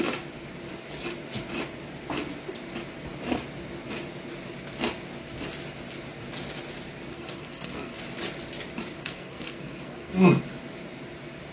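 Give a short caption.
A person chewing a bite of thin-crust pizza close to the microphone: irregular short clicks and crunches from the mouth, over a steady low hum.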